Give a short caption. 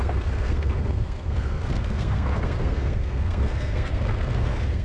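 Heavy wind rumble on the microphone of a mountain biker's camera while riding, with scattered short clicks and knocks over it.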